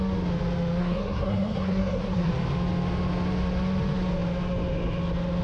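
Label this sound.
drone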